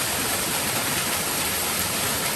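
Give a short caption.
A small waterfall pouring steadily over boulders and splashing into a shallow rock pool.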